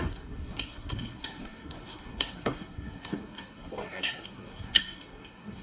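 Metal spoons clinking against ceramic plates of rice as children eat, in many short, irregular taps.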